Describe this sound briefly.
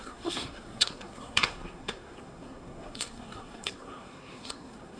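Close-miked eating sounds: fingers picking and tearing at grilled marinated rabbit meat, and chewing, with scattered sharp wet clicks.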